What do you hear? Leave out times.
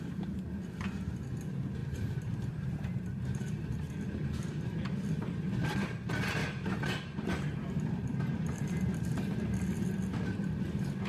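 Narrow gauge pump trolley rolling along the rails as its handle is pumped.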